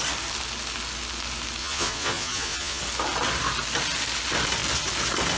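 Soaked rice and moong dal sizzling in hot oil in a metal pot as a wooden spoon stirs them, each stroke adding a soft scrape through the grains. The grains are being roasted in the oil until they stop sticking, before water goes in.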